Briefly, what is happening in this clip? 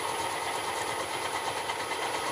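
Milling machine running with a smooth-shank end mill in a collet chuck cutting into a plastic block: a steady, even machining noise with a constant high whine that does not let up.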